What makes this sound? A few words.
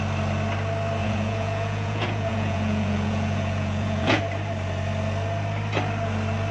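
excavator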